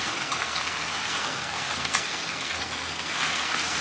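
Cabbage sizzling in sesame oil as it is stir-fried in a hot pan: a steady frying hiss with a few light ticks.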